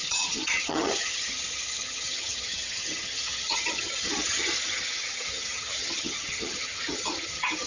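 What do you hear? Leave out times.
Cauliflower and tomato frying in oil in an aluminium pressure cooker, a steady sizzle, with a wooden spatula scraping and knocking against the pot at irregular moments as the sabzi is stirred.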